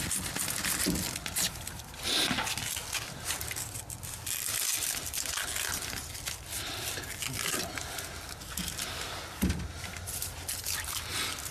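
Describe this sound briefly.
Dry onion skin crackling and tearing as an onion is peeled and trimmed with a folding pocketknife.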